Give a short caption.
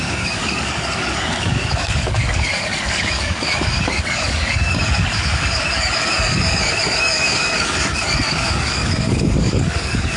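Electric ride-on toy monster truck driving over dirt: a steady high whine from its electric drive motors and gearboxes that wavers slightly in pitch as the load changes, over a low rumble of the wheels crunching over the ground.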